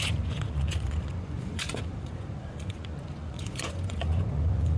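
Dry dead leaves being pulled off succulents by hand, giving a few sharp crackles and snaps, over a low steady hum.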